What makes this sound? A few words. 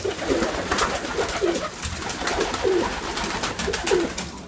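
pigeon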